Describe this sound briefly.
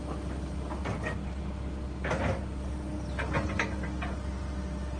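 Kobelco SK135SR-3 hydraulic excavator running with a steady diesel drone while its boom, arm and bucket are worked.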